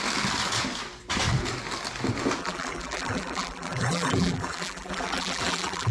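Packing paper crumpling and rustling as it is pulled out of a cardboard box, with the box and a bubble-wrapped package being handled. It comes in uneven spells, with a brief pause just over half a second in.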